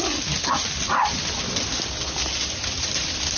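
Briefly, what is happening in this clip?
Sleet pattering steadily on a greenhouse roof, a fine constant hiss with light ticks.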